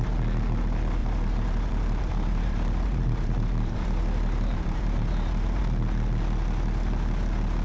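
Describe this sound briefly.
Car audio subwoofers in a Jeep Grand Cherokee playing a steady, very loud low bass drone during a timed SPL competition run, reading about 144 dB on the meter.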